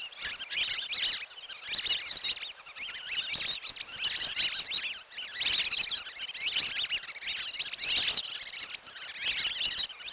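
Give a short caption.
A flock of lesser whistling ducks (pikikat) calling: many high, thin whistled chirps overlapping without a break.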